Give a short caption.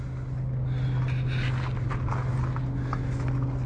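Sharp metal clinks and knocks from hands working at a road train trailer's rear fittings.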